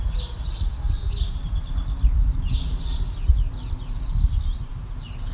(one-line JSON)
{"title": "Stonės g, Mazūriškės, Lithuania - birds in nature", "date": "2020-05-02 13:08:00", "description": "birds, nature, filed sound, back yard", "latitude": "55.77", "longitude": "21.19", "altitude": "17", "timezone": "Europe/Vilnius"}